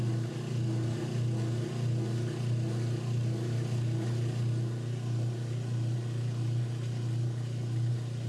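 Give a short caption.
Kenmore 80 series direct-drive washer's motor and drain pump running in a neutral drain, pumping the wash water out with a steady low hum.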